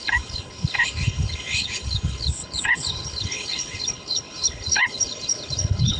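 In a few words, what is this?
francolin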